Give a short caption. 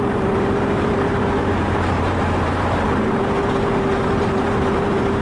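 Car cruising at steady highway speed.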